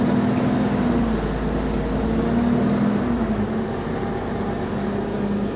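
Double-decker bus running, heard from inside the passenger saloon: a steady whine from the engine cooling fan that wavers slightly in pitch, over a low engine rumble that eases about two-thirds of the way through.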